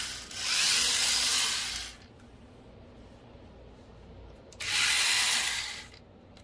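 Roxon 21 V cordless electric chainsaw run in short trigger bursts with the chain spinning free: a brief burst at the start, a longer one of about a second and a half, and another of just over a second about four and a half seconds in.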